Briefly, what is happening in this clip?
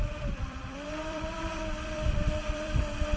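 DJI Phantom 3 Professional quadcopter hovering low overhead: its propellers give a steady buzzing whine whose pitch bends up and down as the motors adjust. Gusts of the rotor backwash buffet the microphone with a low rumble that comes and goes.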